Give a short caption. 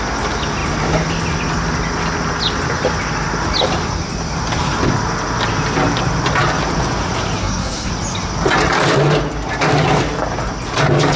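Metal grill body clanking and scraping as it is handled and stood upright.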